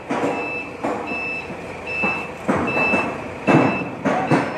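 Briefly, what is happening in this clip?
A forklift engine running steadily.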